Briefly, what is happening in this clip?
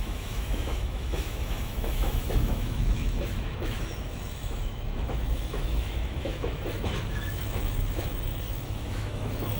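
Freight train rolling past on the rails: a continuous low rumble of wheels with clicking over the rail joints and some high wheel squeal.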